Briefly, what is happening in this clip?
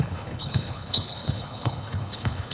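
A basketball bouncing on a hardwood court, with rubber-soled sneakers squeaking on the floor during play.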